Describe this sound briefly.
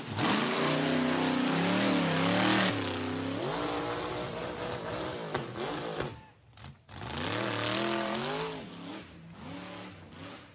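Rock bouncer buggy's engine revving hard as it climbs a steep rock face, its pitch swinging up and down with each stab of throttle.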